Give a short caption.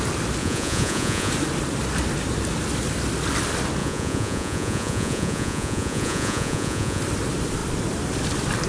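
Steady rush of river water with wind on the microphone.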